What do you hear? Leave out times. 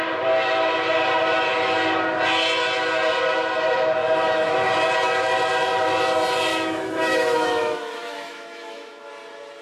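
Freight locomotive's multi-note air horn blowing the grade-crossing pattern of long, long, short, long, growing louder as the train approaches.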